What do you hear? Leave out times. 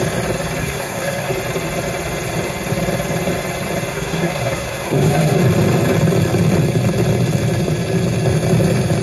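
Steady engine drone with a low hum.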